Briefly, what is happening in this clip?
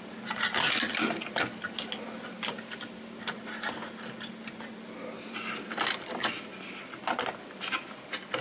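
Irregular clicks and clatter of model railway wagons being handled by hand on the track.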